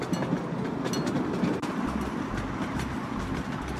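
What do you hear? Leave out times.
Miniature ride-on railway carriage rolling along the track: a steady rumble from the wheels on the rails, with irregular clicks and clacks throughout.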